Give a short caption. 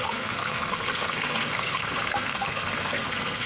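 Steady trickling, running water, like a small stream or fountain, going on without a break.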